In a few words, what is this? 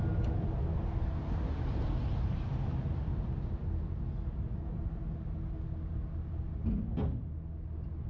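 tow vehicle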